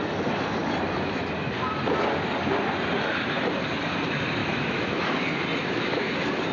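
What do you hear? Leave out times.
Freight wagons rolling past close by, wheels clacking rhythmically over rail joints amid a steady rumble of running gear.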